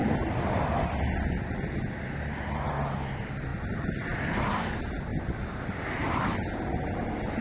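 Road traffic on a wide multi-lane road: a steady rush of vehicle noise that swells a few times as vehicles go past, cutting off suddenly just before the end.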